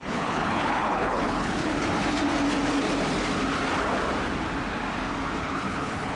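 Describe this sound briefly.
Steady running noise of a streetcar and road traffic.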